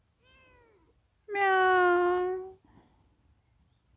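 Ginger stray kitten meowing: a faint short meow about half a second in, then a loud, long meow slowly falling in pitch.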